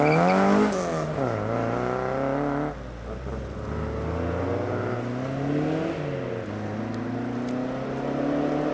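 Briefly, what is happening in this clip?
Several classic Mk2 Ford Escorts accelerating away one after another. Their engines rev up and drop back again and again as they pull off and change gear.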